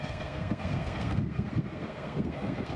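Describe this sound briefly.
Wind buffeting the microphone outdoors, an irregular low rumble.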